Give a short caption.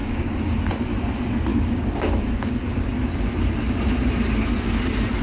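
Guinea pig nibbling a piece of kabocha squash: small irregular crunchy clicks of its bites and chewing, over a steady low hum.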